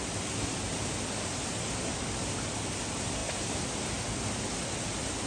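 Rocky mountain stream rushing over small cascades and boulders, a steady, even hiss of falling water.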